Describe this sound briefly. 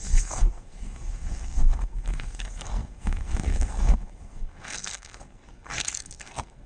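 Close-up crunching and crackling ASMR noises right at a furry-windscreen microphone, in irregular sharp strokes.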